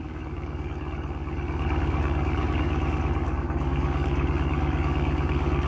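Car engine idling, heard close at its exhaust tip: a steady, evenly pulsing exhaust note that gets a little louder about one and a half seconds in.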